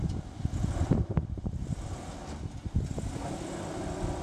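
Jeep Wrangler JK Rubicon driving slowly on a dirt track: the engine running low with tyres rolling over gravel, with scattered small knocks and crunches and a steady hiss of grit under the tread.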